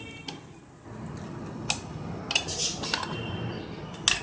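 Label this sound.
plastic casing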